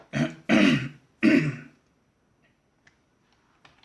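A person clearing their throat, three loud bursts in the first two seconds, followed by a few faint clicks.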